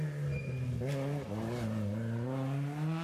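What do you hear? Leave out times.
Rally car engine coming off the throttle into a bend.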